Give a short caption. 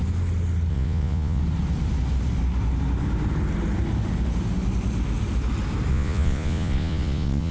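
A procession of sports cars (a Corvette, an Alfa Romeo 4C, an Aston Martin Vantage and Porsche 911s) driving past one after another, engines running steadily, with several revs rising as cars pull away.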